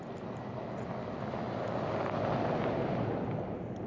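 A pickup truck carrying a camper drives past on a snow-packed road. The sound of its engine and tyres swells to a peak about two and a half seconds in, then fades as it moves away.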